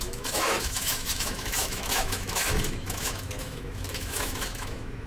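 Foil wrapper of an Upper Deck Engrained hockey card pack crinkling and tearing as it is ripped open by hand, a quick series of rustles and rips that thin out after about four seconds.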